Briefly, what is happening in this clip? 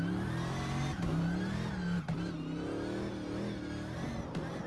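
Drift car engine heard from inside the cabin on a drift lap, its revs swinging up and down continuously as the car is held in slides.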